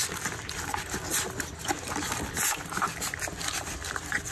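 Goldendoodle puppies eating soaked puppy-food mush from a shallow dish: an irregular patter of small wet smacks, licks and chewing clicks.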